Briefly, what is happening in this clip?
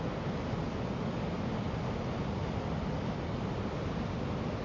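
Steady rushing of fast-flowing river current over rocks, an even unbroken wash of noise.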